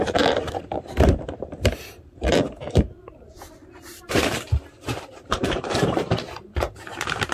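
Plastic packaging being handled and rummaged: irregular crinkling, rustling and scraping, with a sharp knock about a second in.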